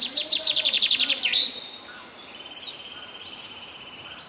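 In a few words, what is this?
lapwing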